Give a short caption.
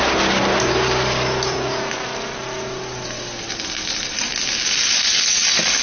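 Egg sizzling and crackling as it cooks against a very hot metal ball, with many small pops.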